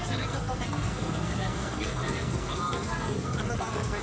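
Busy roadside street noise: people talking over a steady rumble of passing traffic.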